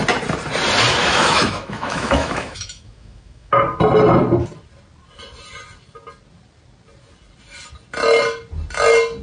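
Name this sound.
cardboard box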